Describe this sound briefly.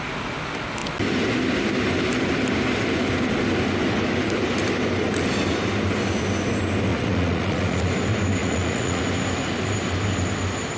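SU42 diesel locomotive pulling a passenger train into a station: its engine drones low, with wheel-on-rail noise.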